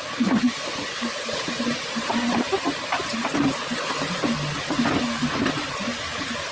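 Kitchen knife cutting zucchini on a wooden cutting board, with chunks dropped into a stainless steel pot: about six sharp knocks spaced irregularly. Underneath runs a steady sizzling hiss from the hot pot.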